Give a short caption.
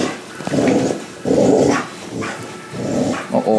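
Two dogs growling in play while tugging on a toy: a string of short growls.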